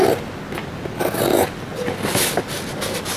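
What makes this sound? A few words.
pencil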